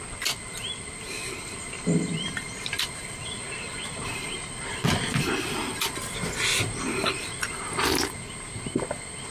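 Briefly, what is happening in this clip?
A man eating instant noodles with chopsticks from a metal bowl: repeated slurps of noodles and soup and chewing, with sharp clicks scattered through.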